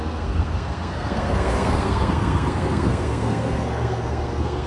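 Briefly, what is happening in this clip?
Amtrak passenger train passing close by.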